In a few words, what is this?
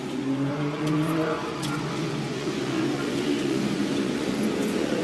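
engine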